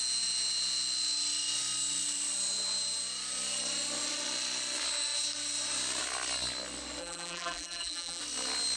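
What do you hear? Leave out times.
Fusion 50 radio-controlled model helicopter spooling up from rest.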